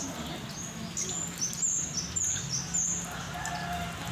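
Birds chirping: a quick run of short, high chirps in the middle, over a low steady hum.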